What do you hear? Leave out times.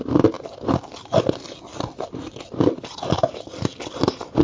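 Freezer frost being bitten and chewed: dense, irregular crunching, with a few short pauses.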